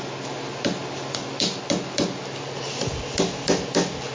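Soft-faced hammer tapping around the dust cap on the cast-iron spindle housing of a 1951 Cincinnati No. 2 tool and cutter grinder: about ten light, sharp taps at an uneven pace, breaking the paint seal to free the cap.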